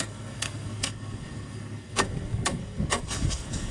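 A run of sharp clicks, about two a second: three early on, then four more after a short break, over a low steady hum.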